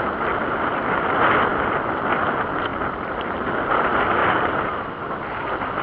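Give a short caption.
Steady rush of wind and choppy water around a small fishing boat, with faint slaps of small waves against the hull.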